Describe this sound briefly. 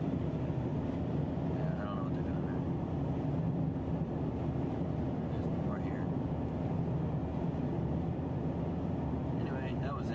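Steady car engine and road noise heard from inside the cabin while driving along a highway, a low, even rumble.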